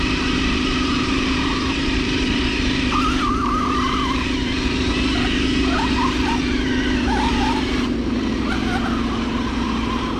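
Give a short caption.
Electric motor and gearbox of a radio-controlled crawler whining steadily as it drives.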